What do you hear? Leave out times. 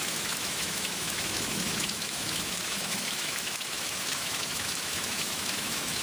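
Steady thunderstorm rain, with water splashing on concrete, and rolling thunder.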